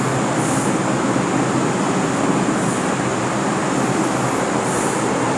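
Steady background noise, an even hiss and rumble with no distinct events.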